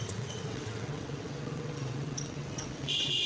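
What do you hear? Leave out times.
Steady rumble of traffic with a vehicle engine running.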